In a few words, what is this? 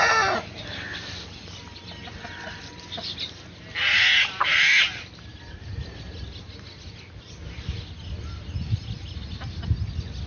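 rooster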